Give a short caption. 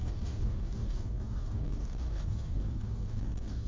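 V6 Toyota Tundra pickup driving off-road, heard from inside the cab: a loud, steady low rumble of engine and tyres on rough ground, with a few faint knocks.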